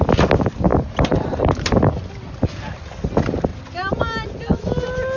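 Wind buffeting the microphone in gusts on an open boat over choppy water. In the second half, voices call out in long cries that rise and fall in pitch.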